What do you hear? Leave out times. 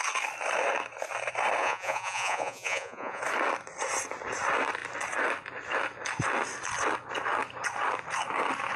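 Chewing and crunching refrozen ice chunks coated in matcha and milk powder, picked up close by clip-on microphones.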